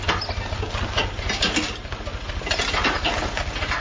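UTB U445 tractor's four-cylinder diesel engine running with a steady low throb while it manoeuvres a hay wagon, with loose metal clanking and rattling throughout.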